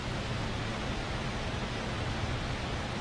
burg/wupper: waldweg - the city, the country & me: forest track
weir of sewage treatment plant, airplane passing
the city, the country & me: april 26, 2013
Solingen, Germany